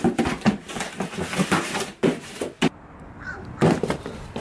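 Cardboard shipping box being lifted and handled, a quick run of knocks and rustles. About three seconds in this gives way to quieter outdoor air, broken by a single thump near four seconds.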